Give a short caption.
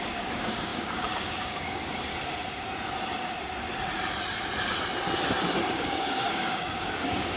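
A freight train's horn.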